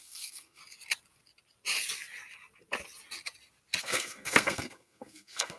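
Paper pages of a paperback book rustling as they are handled and turned, in several short bursts, with a small click a little over half a second in.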